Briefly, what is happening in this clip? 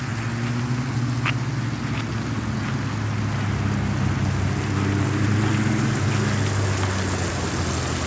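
Small fountain jets spraying and splashing into a shallow pond, a steady hiss of falling water.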